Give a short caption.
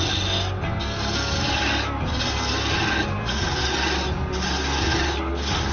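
A gouge cutting a spinning cherry blank on a wood lathe.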